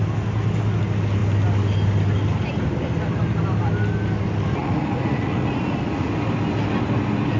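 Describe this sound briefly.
Busy market street ambience: many people talking, with the steady hum of vehicle engines running.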